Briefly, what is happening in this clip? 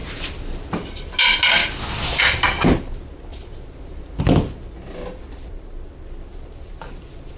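Wooden pool cue shafts and cue parts knocking and clinking against each other as they are handled.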